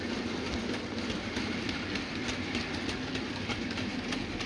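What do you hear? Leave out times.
OO gauge model freight train running along the track: a steady rolling rumble with rapid clicking of the wagon wheels over the rail joints.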